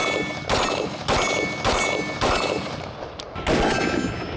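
Semi-automatic M16-family rifle fired six times: five shots about 0.6 s apart, then one more after a slightly longer pause. Each shot is followed by a metallic ringing, as steel targets are hit.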